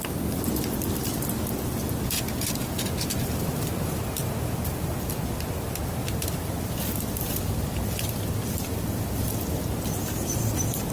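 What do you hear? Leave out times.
Dry leaves and twigs rustling and crackling, with scattered light clicks and rattles of a chain-link fence as a person climbing on it reaches into a bush.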